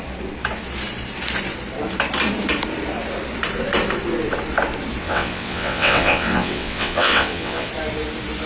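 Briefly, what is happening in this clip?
Allen key unscrewing a small steel set screw from the underside of a chrome lever-handle rose, giving faint, scattered metallic clicks and ticks.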